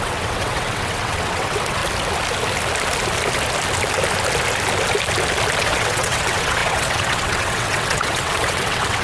Alp Grüm, Poschiavo, Schweiz - Bergbachgeplauder Aqua da Palü
Wassergurgeln -gemurmel -plätschern. Wasser im Bergbach - eifach verspielte Natur